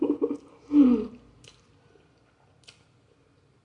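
A person eating instant noodles: a short voiced sound in the first second, then soft wet chewing with a couple of faint clicks from the mouth.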